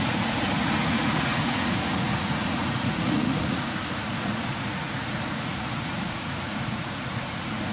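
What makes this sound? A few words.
thunderstorm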